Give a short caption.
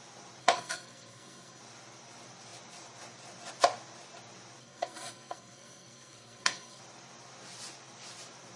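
Kitchen knife slicing through eggplant, each cut ending in a sharp knock of the blade on a plastic cutting board.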